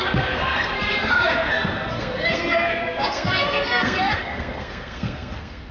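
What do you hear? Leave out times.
Soccer ball being kicked on artificial turf in a large echoing indoor hall: a series of sharp thuds.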